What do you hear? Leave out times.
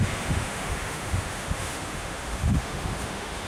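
Outdoor wind noise and rustle on the microphone.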